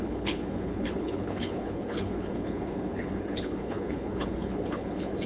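Eating sounds: scattered soft mouth clicks and smacks of someone chewing food eaten by hand, over a steady low background hum.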